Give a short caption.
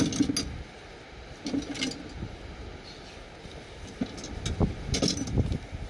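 Clinking, rattling handling noise over a low rumble.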